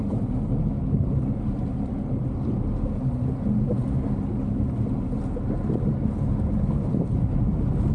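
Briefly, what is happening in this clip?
Boat motor running steadily, with wind buffeting the microphone.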